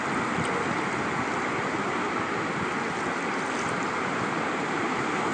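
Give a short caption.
Shallow water moving over a sandy bottom: a steady, even rushing wash with a few faint ticks.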